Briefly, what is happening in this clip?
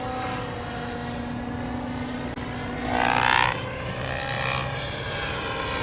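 Model helicopter's engine and rotor whining through an aerobatic stall turn, a stack of pitches drifting up and down as it flies.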